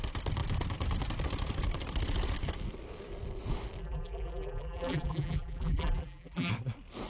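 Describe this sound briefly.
Mountain bike coasting: the rear hub ratchets in a fast, even run of clicks over a low rumble of tyres and wind.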